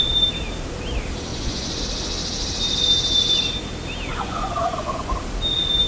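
A wild turkey gobbles once, a rapid rattling call lasting about a second, about four seconds in. Around it a songbird repeats a high held whistle followed by quick down-slurred notes, and a buzzy high trill runs for a couple of seconds, over a steady low background noise.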